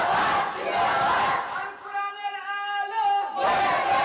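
A large crowd shouting together in unison, twice, with a single man's drawn-out call in between, in call-and-response fashion.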